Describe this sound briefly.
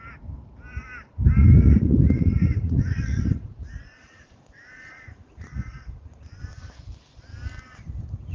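A bird calling a long series of about a dozen short, evenly spaced calls.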